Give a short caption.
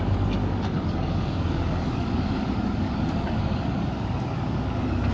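JCB 3DX backhoe loaders' diesel engines running under working load, the revs rising and falling repeatedly as they lift and move rubble. Scattered sharp knocks of broken stone against the steel buckets come through over the engine sound.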